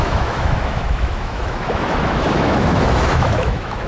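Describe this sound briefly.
Small waves washing in and breaking at the edge of a sandy beach.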